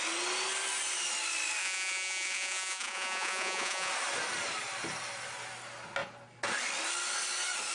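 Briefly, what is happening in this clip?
A saw cutting through wood.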